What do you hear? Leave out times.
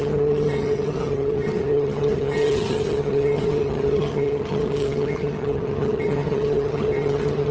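Train passing with a steady rumble.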